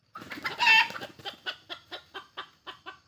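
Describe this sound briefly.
Junglefowl rooster giving a loud squawk.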